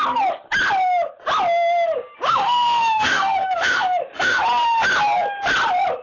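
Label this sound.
dog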